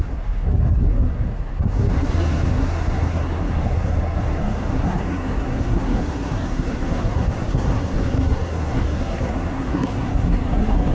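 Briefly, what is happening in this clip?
Diesel engine of a JCB tracked excavator running steadily under load as the boom and bucket swing.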